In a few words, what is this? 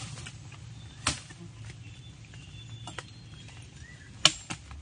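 undergrowth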